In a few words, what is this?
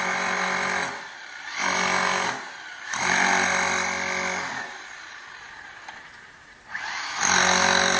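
demolition hammer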